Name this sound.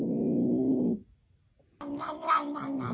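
cat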